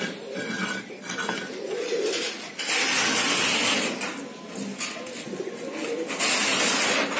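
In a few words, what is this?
pigeon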